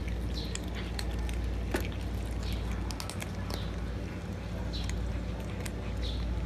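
Cats chewing tilapia, with irregular wet smacks and sharp little clicks over a steady low background hum.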